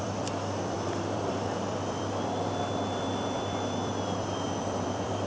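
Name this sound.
crane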